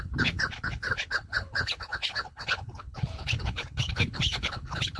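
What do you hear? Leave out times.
Partridge calling in a rapid, continuous run of clucking notes, over a fluctuating low rumble of wind on the microphone.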